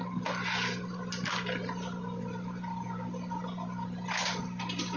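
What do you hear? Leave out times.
Steady low hum with a few brief rustling, scraping sounds.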